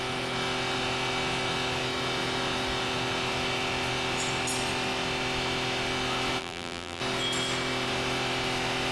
Osaka, Tennōji, Shitaderamachi - garage activity
近畿 (Kinki Region), 日本 (Japan), 31 March 2013